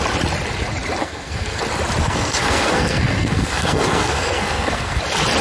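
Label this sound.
lake waves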